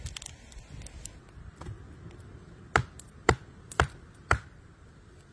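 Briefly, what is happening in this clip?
Wood fire crackling beneath pork roasting on a stick frame, with many small pops.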